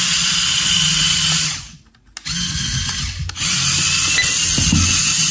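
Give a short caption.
Lego Technic electric motors whirring through a worm-gear drivetrain.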